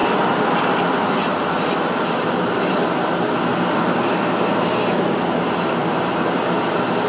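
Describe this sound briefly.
Steady rush of falling water from the hydroelectric segment of a film soundtrack, heard through theatre speakers.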